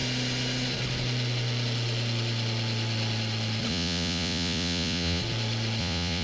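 BMW S1000XR's inline-four engine running at a steady cruise on the road. The note holds level, with a few slight shifts in pitch.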